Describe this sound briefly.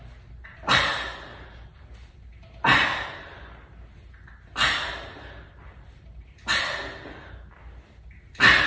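A man's short, forceful exhaled breaths, one with each rep of barbell calf raises.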